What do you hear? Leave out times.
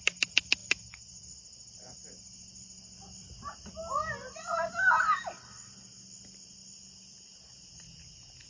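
Evening insect chorus of crickets chirping steadily in a grassy field.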